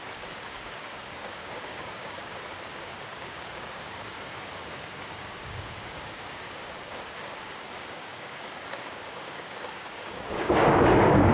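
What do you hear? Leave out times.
Steady downpour hissing.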